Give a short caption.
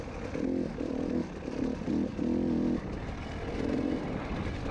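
KTM 300 XC-W single-cylinder two-stroke enduro engine being ridden along a trail.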